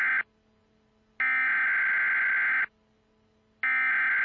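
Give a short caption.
Emergency Alert System header.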